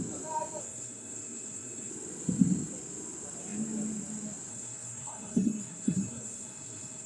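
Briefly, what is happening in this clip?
Distant fireworks.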